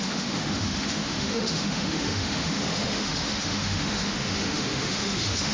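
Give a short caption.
Steady rain falling and splashing on wet street pavement, a continuous patter with many fine drop ticks.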